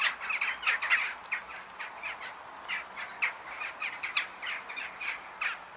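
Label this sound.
crow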